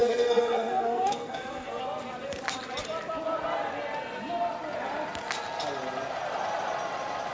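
Biathlon stadium ambience: a distant voice, like a public-address announcer, over crowd noise, with a few sharp cracks about one and a half, two and a half and five and a half seconds in.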